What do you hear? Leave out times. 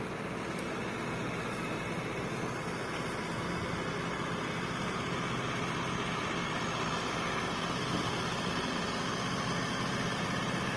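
Massey Ferguson 385 tractor's four-cylinder diesel engine running steadily as it hauls a loaded trolley through deep mud.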